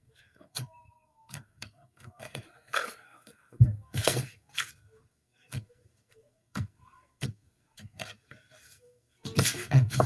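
Hands squeezing and poking a soft, cloud-like slime, giving scattered small clicks and pops with louder squishes about three and a half seconds in and near the end.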